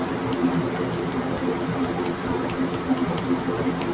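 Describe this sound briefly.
Light, quick ticking of a small plastic funnel and mica jar tapping against the neck of a glass nail polish bottle as mica powder is tapped in.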